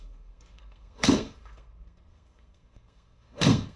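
Two sharp, loud golf shots: an iron striking the ball into a simulator hitting screen, about a second in and again near the end, each with a short ringing tail.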